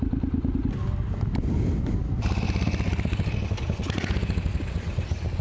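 Motorcycle engine running at low speed: the Honda CTX700N's 670cc parallel twin, rolling slowly past parked bikes. About two seconds in, the sound becomes brighter and noisier.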